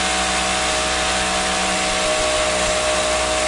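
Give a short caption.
Rotary hammer drill with a 12 mm bit running steadily, boring a hole into a wall for an anchor bolt.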